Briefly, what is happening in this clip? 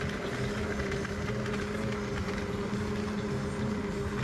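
A small motor hums at a steady, constant pitch over busy background noise.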